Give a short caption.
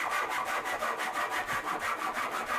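Hand saw cutting through a wooden board, a rhythmic rasp on each back-and-forth stroke.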